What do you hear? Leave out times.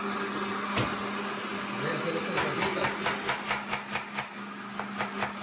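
Countertop blender running, grinding salsa of tomatoes, jalapeño and garlic.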